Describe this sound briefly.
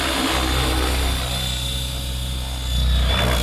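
Radio-controlled model helicopter flying, its motor and rotor giving a steady high whine, with rushing swells as it swoops past.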